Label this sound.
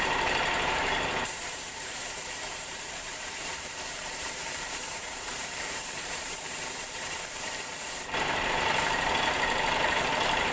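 spray gun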